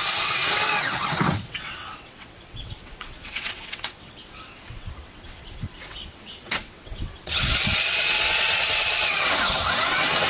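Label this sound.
drill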